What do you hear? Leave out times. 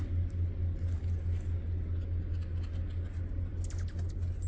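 A loud, steady low hum with a rapid flutter, from an unseen source, runs under a few faint, short, high chip notes of small birds feeding at a feeder table.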